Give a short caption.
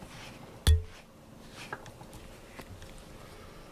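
A cat purring while it is brushed with a rubber grooming brush, with soft scratchy brush strokes repeating through it. A single sharp knock.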